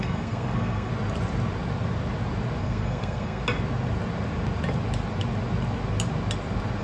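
Wooden chopsticks tapping and scraping against a frying pan and a ceramic bowl as chicken and egg are slid onto rice, with one sharper click about three and a half seconds in, over a steady low hum.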